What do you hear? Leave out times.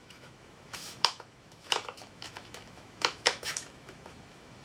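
A sheet of paper being folded and creased by hand on a tabletop.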